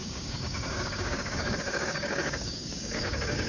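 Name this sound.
RC crawler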